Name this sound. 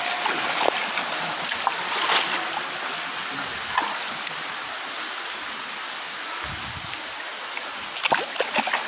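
wading in water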